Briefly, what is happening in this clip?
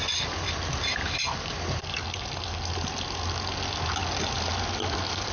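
Spoons and forks clicking against plates and bowls as people eat.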